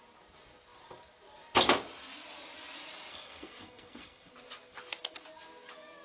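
A cattery pen door being handled: one loud sharp clatter about one and a half seconds in, a short hiss after it, then a few light clicks later on.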